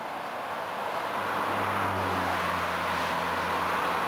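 Steady road and wind noise of a car travelling on a highway, with a low engine hum coming in about one and a half seconds in.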